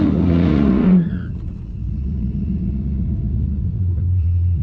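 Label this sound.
car engine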